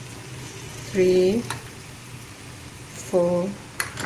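Onion and tomato masala sizzling in hot oil in a pan as tomato puree is spooned in, with a few sharp clicks of a metal spoon against the pan. A woman's voice is heard briefly twice.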